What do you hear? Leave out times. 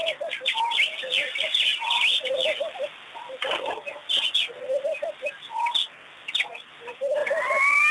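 Wild birds calling at a waterhole: a mix of chirps and repeated short notes.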